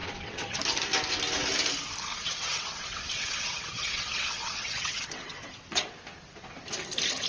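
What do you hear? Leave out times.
Water running and sloshing as rice is rinsed in a plastic basin at a stainless steel sink.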